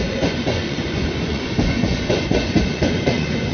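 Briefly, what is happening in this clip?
A locomotive-hauled train of passenger coaches rolling past at close range.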